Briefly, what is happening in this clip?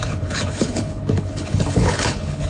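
Cardboard retail box being opened by hand: a string of irregular small knocks, scrapes and rustles as the flaps and inner packing are handled.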